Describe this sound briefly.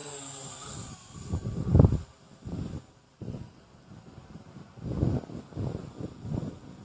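Brushed motors of a Kmart Stunt X8 quadcopter, a Syma X8 clone, spooling up as it lifts off.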